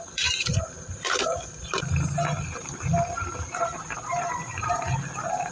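A pot of fish broth simmering on the boil, with soft, irregular bubbling pops and plops. A couple of sharp clicks come before the bubbling sets in.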